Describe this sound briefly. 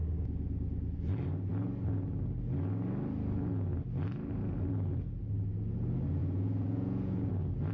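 Pickup truck engine starting up and running through a newly fitted budget aftermarket cat-back exhaust with new catalytic-converter mid-pipes, the exhaust note heard close to the tailpipe.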